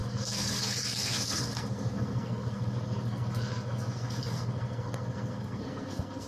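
Kitchen tap opened as the water supply comes back on: a loud rush of water for about a second and a half, then a quieter steady flow. A steady low motor hum runs underneath.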